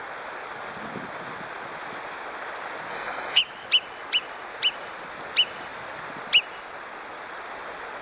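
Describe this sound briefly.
Alpine marmot giving its sharp, high-pitched whistle calls.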